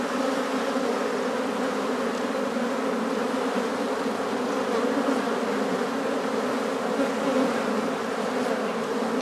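A swarm of honey bees buzzing at close range as they crowd around the entrance hole of a swarm box: a steady, low, even hum of many wings.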